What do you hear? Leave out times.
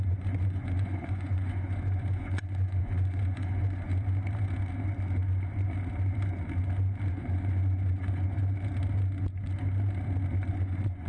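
Loud, steady low rumble of road vibration and wind picked up through a bicycle seat-post-mounted GoPro Hero 2 in its housing while the bike rides along a damp road.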